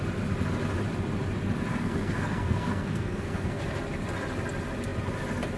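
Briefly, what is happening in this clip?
Claas Lexion 750TT combine harvester running steadily under load while cutting and threshing wheat, as heard inside the cab: a constant engine and machinery drone.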